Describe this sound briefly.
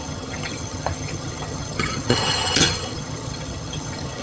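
A few short clinks and scrapes of cutlery against a plate.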